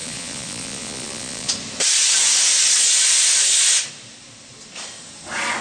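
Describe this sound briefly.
Compressed air hissing on a Cincinnati Milacron Arrow 1250 vertical machining center.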